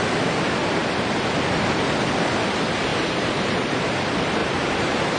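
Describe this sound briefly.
Steady, even rushing noise, like surf or falling water, with no tune or beat.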